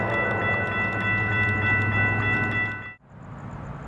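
Train air horn sounding one long, loud chord of several steady notes over the low running of a locomotive, with a rapid ticking of grade-crossing bells; it all cuts off abruptly about three seconds in.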